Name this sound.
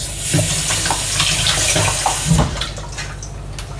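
water tap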